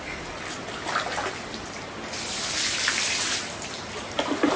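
Hot spring water running and splashing steadily, with a louder rush of splashing for about a second midway. Near the end a plastic wash basin is dipped into the bath to scoop water, giving a few short sloshes.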